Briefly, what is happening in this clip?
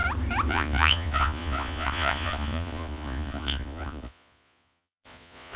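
An edited-in sound track of rapid, high squeaky chirps in quick clusters over a low steady hum.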